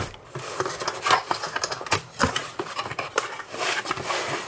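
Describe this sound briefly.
Cardboard shipping box being opened by hand: packing tape cut and ripped, cardboard flaps scraping and folding back, and foam packing and a paper booklet rustling, with a few sharper knocks among the irregular rustles.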